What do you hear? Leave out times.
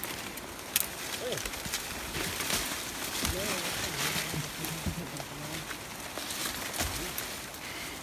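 Leaves, twigs and brush rustling and snapping as someone pushes and steps down through dense undergrowth, with scattered sharp cracks. Faint voices can be heard in the background.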